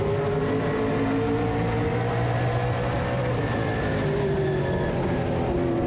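On-board sound of a stock car's V8 engine at racing speed: it pulls hard and climbs in pitch down the straight, drops sharply as the driver lifts about three and a half seconds in for the turn, then picks up again near the end.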